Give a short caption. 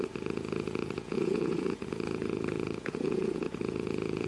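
Domestic cat purring steadily.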